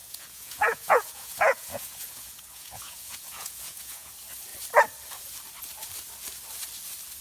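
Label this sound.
dog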